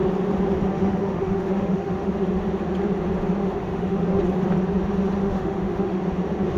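Swarm of bees buzzing around their opened nest in a loud, steady drone.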